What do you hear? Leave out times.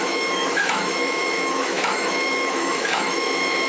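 Hydraulic forging press running, a steady machine whir with several held tones and faint ticking as it squeezes a hot billet.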